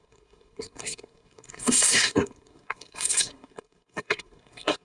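Close-up eating sounds: chow mein noodles being slurped into the mouth in a few short noisy bursts, the longest about two seconds in, followed by quick wet chewing clicks near the end.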